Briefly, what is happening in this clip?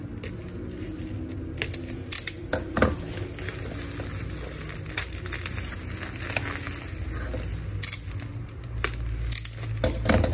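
Plastic bubble wrap crinkling and crackling in the hands, with scattered sharp clicks, as it is handled and slit open with a box cutter.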